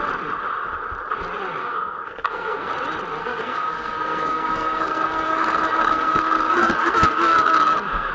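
R/C speedboat's motor running at speed with a steady whine, mixed with the hiss of spray and water rushing past the hull, heard from on board the boat. The whine grows louder in the second half.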